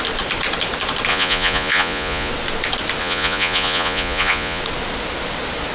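Typing on a computer keyboard: a quick, irregular run of key clicks as a user name and password are entered, trailing off nearly four and a half seconds in.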